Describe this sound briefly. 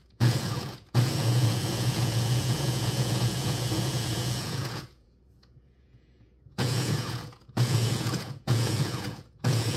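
Electric mini food chopper grinding graham crackers into crumbs.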